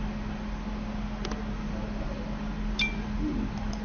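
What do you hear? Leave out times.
Steady low hum, like a fan or electrical hum, with a few faint, scattered clicks, two of them with a short high ping.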